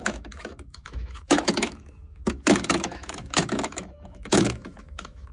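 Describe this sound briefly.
Hollow plastic gashapon capsules dropped one after another into a capsule-vending machine's plastic drawer while it is being restocked, clacking against the drawer and each other.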